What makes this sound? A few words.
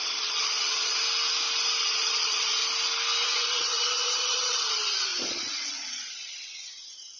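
angle grinder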